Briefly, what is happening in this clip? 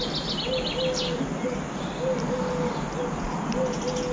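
Garden birdsong.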